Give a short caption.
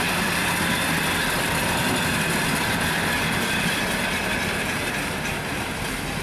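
Motorized rail inspection trolley running along the track.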